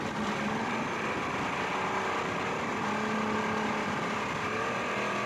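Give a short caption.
1992 Johnson 60 hp two-stroke outboard motor running under load.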